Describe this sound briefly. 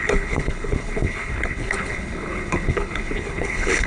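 Handling noise picked up by a camera mounted on an FPV quadcopter as it is carried by hand: irregular knocks, rubs and scrapes against hands and clothing.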